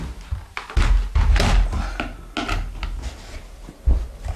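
A few dull thumps and knocks, about five over four seconds, from handling as a battery charger's mains plug is put into a wall socket and switched on.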